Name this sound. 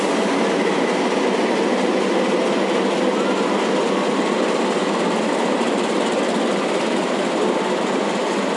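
train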